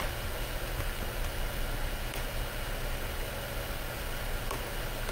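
Computer mouse clicking: a quick double click near the start, then single clicks about two and four and a half seconds in, over a faint low hum.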